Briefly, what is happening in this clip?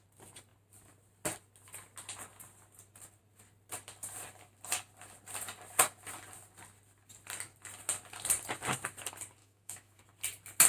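Packaging being handled and unwrapped by hand: irregular crackling and rustling of plastic wrap and cardboard.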